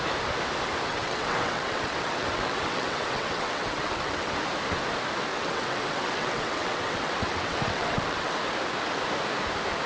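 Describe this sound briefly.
Steady rush of fast-flowing floodwater, an even hiss-like roar with no pauses, with wind gusting over the microphone in low irregular rumbles.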